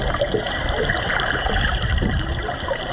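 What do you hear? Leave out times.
Underwater water noise picked up by a submerged camera: a steady rushing, bubbling hiss of water moving around the housing.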